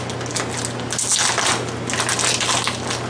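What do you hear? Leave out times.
Plastic wrapper of a small biscuit packet crinkling and crackling irregularly as hands twist and pull at it to tear it open.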